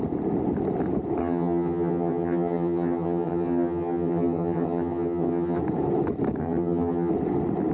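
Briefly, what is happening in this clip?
Wind rushing over the microphone of a bike-mounted action camera as a road bike coasts at about 50 km/h: a steady rushing noise with slight buffeting.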